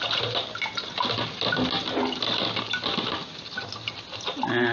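Wet squelching and crackling of fermented sticky-rice mash being squeezed by hand in a mesh straining bag, with liquid pattering out as the sato rice wine is pressed. A brief voice sound comes just before the end.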